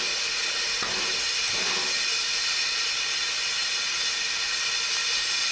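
Steam hissing loudly and steadily from a standing Ivatt Class 2MT 2-6-2T steam tank locomotive.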